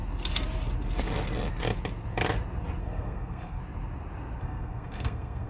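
Light clicks of an RC crawler chassis with Axial AR45 axles being handled and flexed by hand: the plastic and metal suspension and steering parts knock a handful of times, over a low steady hum.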